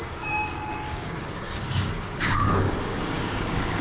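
Elevator car standing at a floor with a low steady hum, then its doors starting to open about two and a half seconds in, with a rush of noise and a short thud.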